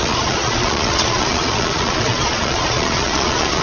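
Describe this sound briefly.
Steady rushing noise of heavy rain and a swollen stream in flood, with a few faint clicks.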